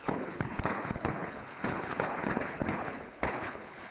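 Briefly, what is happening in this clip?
A square of chitput firecrackers going off together.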